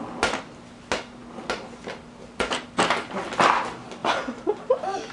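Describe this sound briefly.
Children playing with a ball on a parquet floor.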